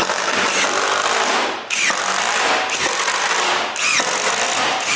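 Cordless driver running screws into two glued layers of plywood, five screws one after another, about a second each, with the first run longer.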